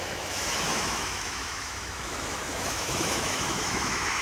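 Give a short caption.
Small waves breaking gently on a sand and shingle shore of a calm sea.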